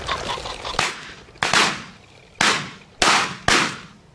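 About six shotgun shots from more than one gun, fired at flushing pheasants in quick succession over about three seconds, each crack trailing off in a short echo. Before the first shot there is a soft rustle of steps through dry grass.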